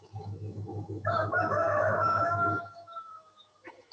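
A rooster crowing: one long call of about two seconds that trails off at the end, heard through a video-call participant's microphone over a low buzzing hum.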